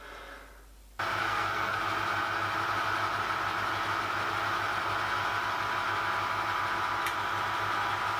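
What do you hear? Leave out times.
Metal lathe running at a steady speed with its chuck spinning.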